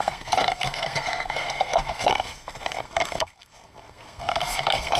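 Footsteps crackling through dry fallen leaves, with rubbing and knocking from a handheld camera; the sound cuts out almost to silence for about a second past the middle.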